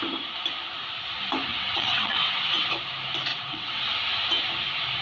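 Shredded cabbage sizzling in oil in a kadai as a metal spatula stirs and tosses it, with scattered scrapes and taps of the spatula against the pan.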